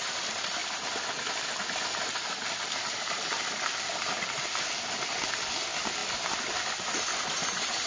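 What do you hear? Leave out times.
Water jet from a pipe shooting up and splashing back down onto a pond, a steady hiss of spray and falling water.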